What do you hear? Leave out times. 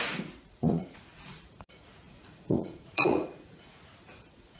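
Small drinking glasses and plates set down one by one on a cloth-covered table: about six short knocks and clinks, a couple of them ringing briefly like glass.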